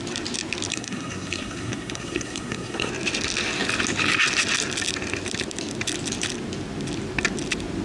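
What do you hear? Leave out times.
Pliers and small metal hot-end parts clinking and scraping as a 3D printer's heated heat block and nozzle are unscrewed from the old hot end. The clicks and scrapes are scattered.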